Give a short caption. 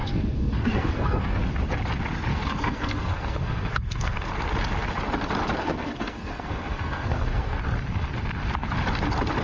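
Wind buffeting the microphone over the steady rumble and rattle of a mountain bike's knobby tyres rolling fast down a gravel and dirt trail.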